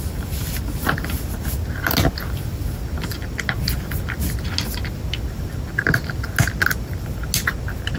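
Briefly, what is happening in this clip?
Cat eating from a bowl: quiet, irregular clicking of its chewing, with a few sharper clicks standing out.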